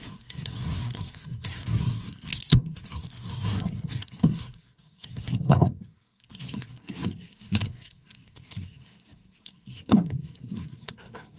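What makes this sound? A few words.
pick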